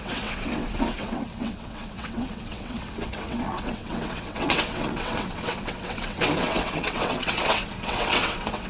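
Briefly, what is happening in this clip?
Four-week-old corgi puppies moving about their pen: paws pattering and scuffing on puppy pads and in pellet litter, with a few small puppy grunts.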